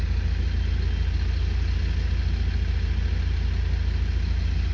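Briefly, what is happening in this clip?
An engine idling steadily with a low rumble.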